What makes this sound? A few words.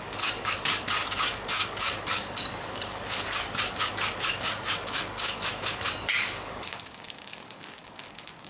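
hammer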